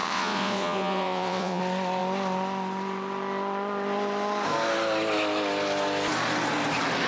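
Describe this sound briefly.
Toyota GR86 Cup race car's 2.4-litre naturally aspirated flat-four engine running hard at high revs as it drives past, the pitch climbing and dropping with gear changes and the pass-by. The sound jumps suddenly several times where the footage cuts between passes.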